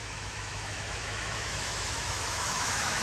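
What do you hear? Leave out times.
A road vehicle passing.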